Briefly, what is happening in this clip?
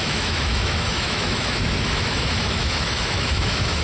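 Heavy rain from a hurricane's outer rain band pouring steadily onto a lawn and the leaves of a large tree: a dense, even hiss. An uneven low rumble runs underneath.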